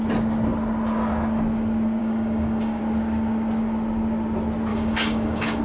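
Steady hum of an elevator running, with two sharp clicks near the end.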